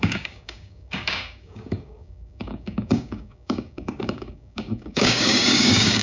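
Cordless drill/driver spinning screws out of a generator's plastic pull-start cover. One run of the motor whine stops just after the start, and another lasts about a second a little before the end, with light clicks and knocks of handling in between.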